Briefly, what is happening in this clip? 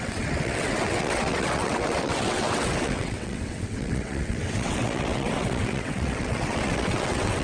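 Small waves breaking and washing up over sand.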